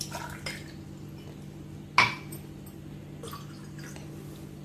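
Water being poured from a small drinking glass into a tall glass, with light glassy ticks and one sharp ringing clink of glass on glass about two seconds in.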